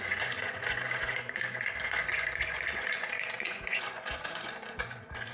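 Bar spoon stirring ice and liquor in a glass mixing glass: a continuous quick clinking rattle of ice cubes against the glass.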